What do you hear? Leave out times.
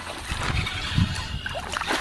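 Water splashing and sloshing as a hooked fish thrashes at the surface close to the kayak, with a run of short, irregular splashes.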